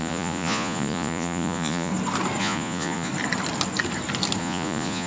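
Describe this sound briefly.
A baby macaque chewing a snack: scattered small clicks and crunches over steady background noise.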